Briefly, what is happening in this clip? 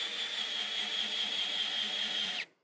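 Cordless drill boring an angled hole into a wooden block, the motor running with a steady whine in bursts.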